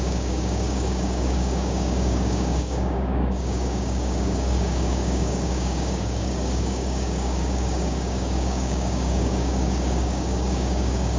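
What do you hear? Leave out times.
Compressed-air paint spray gun hissing steadily over the constant drone of the spray booth's extraction fans.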